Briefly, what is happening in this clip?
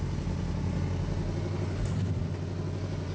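Lifted off-road 4x4's engine running under load, revving up and falling back again and again as it crawls over a rutted trail.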